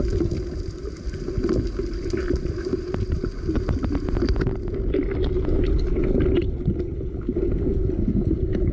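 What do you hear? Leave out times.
Muffled underwater water noise picked up by a submerged camera: a steady gurgling rush with many small knocks.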